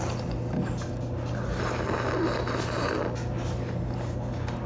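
Eating sounds: sipping and slurping noodle soup from a spoon, with a few small clicks, over a steady low hum.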